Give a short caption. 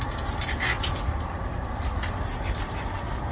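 Two dogs scuffling in play.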